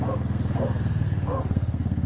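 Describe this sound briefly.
ATV engine running steadily throughout. Over it a dog barks in short runs of sharp single barks.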